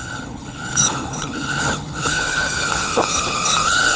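Eachine E016H mini quadcopter's motors whining as it hovers and manoeuvres, the pitch shifting with throttle and the whine getting louder about halfway through. A few short high beeps sound during it.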